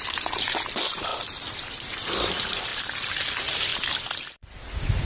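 Water pouring from an overhead hose and splashing on a man and the ground. It cuts off suddenly about two-thirds of the way through and gives way to a louder low rumble.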